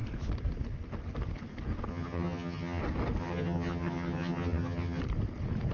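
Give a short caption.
Mountain bike riding along a dirt trail: wind buffeting the microphone over the tyre noise, with the bike rattling in many quick clicks and knocks.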